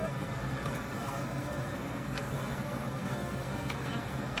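Pork ribs cooking in a bubbling sauce in a nonstick wok, stirred with a wooden spatula, with a few light knocks of the spatula against the pan. A steady low hum runs underneath.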